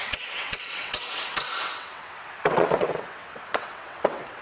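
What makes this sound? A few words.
hammer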